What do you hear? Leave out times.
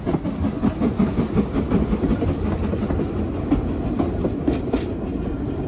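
Isle of Man Railway narrow-gauge steam train working past.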